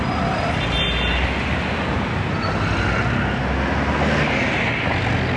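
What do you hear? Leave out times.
Street traffic, mostly motorcycles passing on the road, as a steady noise.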